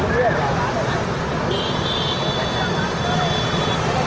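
Busy street ambience at night: motorbikes and scooters running past under a constant noise of crowd chatter. A steady high-pitched tone comes in a little before halfway and holds to the end.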